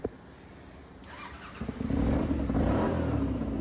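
Kawasaki Eliminator 250V's carbureted V-twin engine running through an aftermarket slash-cut muffler, getting much louder about two seconds in and then holding a steady, loud exhaust note.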